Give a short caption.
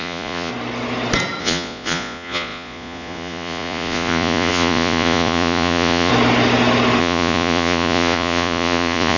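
Hammer blows on a red-hot steel double-bit axe head, sharp ringing strikes at irregular intervals with a metallic clink now and then.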